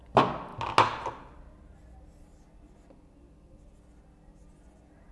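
Two quick swipes of a whiteboard eraser rubbing across the board, about half a second and half a second in, followed by faint strokes of a marker drawing on the whiteboard.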